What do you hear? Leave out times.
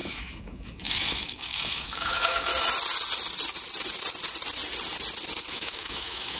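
Dry rice poured into a Roborock S5's plastic dustbin.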